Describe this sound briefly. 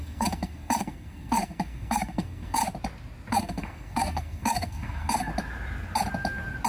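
Coucal giving a long series of short, low calls, each with a sharp click.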